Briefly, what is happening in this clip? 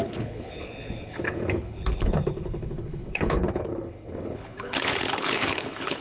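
Household handling sounds.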